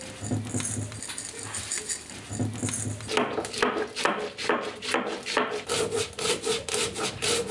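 Black peppercorns being crushed on a flat grinding stone with a stone roller. From about three seconds in, the roller is pushed back and forth in a rhythmic grating, about two strokes a second.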